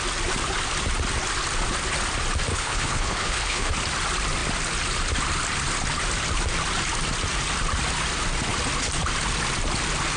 I was walking down the street from Alhambra, microphones attached to the backpack. Unfortunately the zipper of bag was clicking while walking. In the beginning you can hear the water streaming down the small channels both side of street.